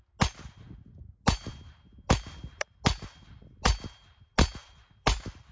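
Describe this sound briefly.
Glock 44 .22 LR pistol firing standard-velocity 40-grain lead solid rounds.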